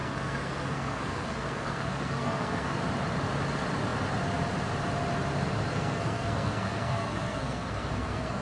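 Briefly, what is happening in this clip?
Scania R620's 16-litre V8 diesel idling steadily with the truck standing still, over a steady hiss.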